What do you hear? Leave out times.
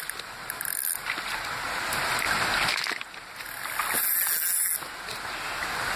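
Fishing reel working against a hooked carp on light line.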